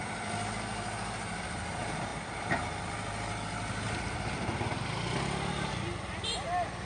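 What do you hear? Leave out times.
Diesel engine of a Kobelco Yutani SK045 excavator running steadily, its pitch shifting a little as it works.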